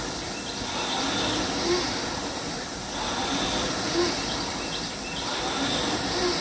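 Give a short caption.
Concept2 air rowing machine in steady use.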